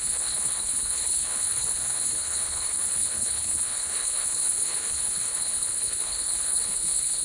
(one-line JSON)
{"title": "Shilin District, Taipei - Cicadas", "date": "2012-06-23 06:18:00", "description": "Cicadas, The sound of water, Sony PCM D50", "latitude": "25.11", "longitude": "121.56", "altitude": "70", "timezone": "Asia/Taipei"}